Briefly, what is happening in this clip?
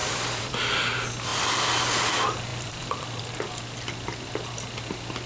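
Two puffs of breath blown over a hot piece of stewed potato on a fork to cool it: a long one.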